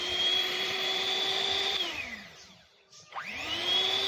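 KW MART 7-speed electric hand mixer running with its beaters spinning free in the air, a steady motor whine. The whine winds down and stops about two seconds in, then starts again and spins back up about a second later.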